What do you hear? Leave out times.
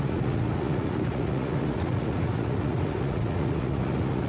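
Home furnace running with a steady low rumble. Three sharp clicks come through it.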